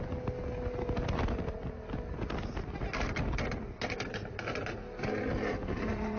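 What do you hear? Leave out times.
Car engine accelerating hard at high revs.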